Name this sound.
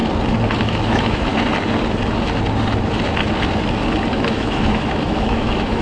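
bicycle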